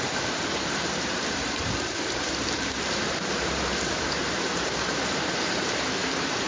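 Rain falling steadily as an even hiss once the hail has stopped, with no hailstones striking.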